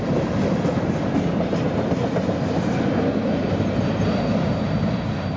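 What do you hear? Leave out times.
Freight cars of a passing train, mostly centerbeam flatcars and boxcars, rolling by close at hand: a steady rumble of steel wheels with clickety-clack over the rail joints.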